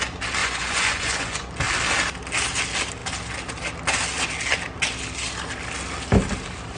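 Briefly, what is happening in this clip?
Kitchen work sounds: a string of sharp knocks and clatters of utensils, dishes and containers being handled and set down.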